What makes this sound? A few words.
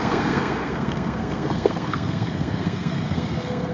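wind and waves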